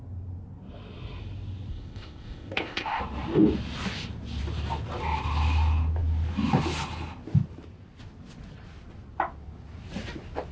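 Cushioned wooden-legged stool being handled, set down and stepped onto: clothes and fabric rustling, with a few sharp knocks of the stool on the floor, the loudest about three and a half seconds in.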